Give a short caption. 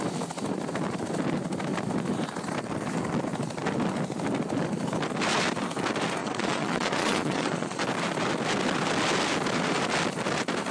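Bell 206 JetRanger helicopter lifting off at full rotor speed and flying away: a loud, even chop of the rotor blades with turbine whine.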